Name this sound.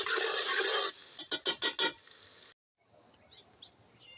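ladle stirring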